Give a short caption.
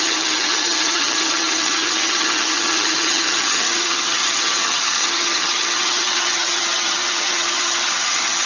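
Stand-mounted electric diamond core drill running steadily under load as its water-cooled diamond core bit cuts into a concrete floor, a constant motor whine over loud grinding noise.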